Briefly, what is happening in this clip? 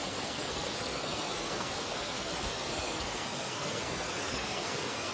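Flowing water rushing steadily, an even hiss without any tones.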